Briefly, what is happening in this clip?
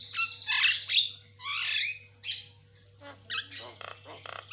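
Javan myna (jalak kebo) singing in a fast, chattering stream of chirps, whistles and squawks.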